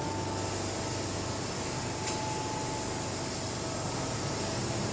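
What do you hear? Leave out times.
Steady hum of an MTR M-Train car's air-conditioning and ventilation while the train stands with its doors open.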